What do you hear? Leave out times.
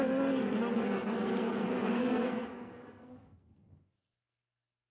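A dense, steady buzz of many honeybees in flight.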